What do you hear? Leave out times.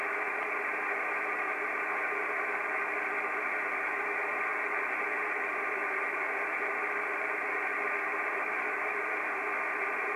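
Kenwood TS-680S transceiver on the 6-metre band at 50.148 MHz playing steady band hiss through its speaker with no station on frequency, the hiss cut off above the voice range. A few faint steady tones sit in the hiss.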